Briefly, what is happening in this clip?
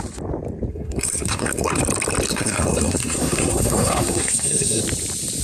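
Wind buffeting the microphone.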